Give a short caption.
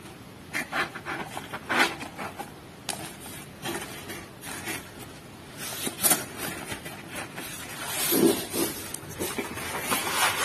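Paper liner crinkling and rustling.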